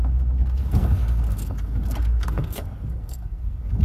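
Open safari game-drive vehicle driving over a bush track: a steady low rumble with frequent clicks and rattles from the vehicle.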